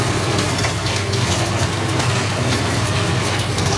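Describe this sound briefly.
Bánh xèo batter frying in oil in a pan: a steady sizzle with scattered pops and crackles, over a steady low hum.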